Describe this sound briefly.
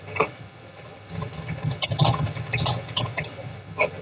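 Typing on a computer keyboard.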